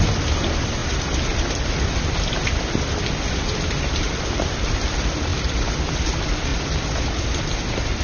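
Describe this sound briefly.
Steady rain falling: an even hiss with scattered faint drop ticks.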